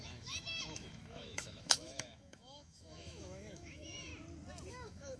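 A soccer ball kicked hard, a sharp smack about one and a half seconds in with a fainter touch just before it, over faint distant shouting of players and spectators.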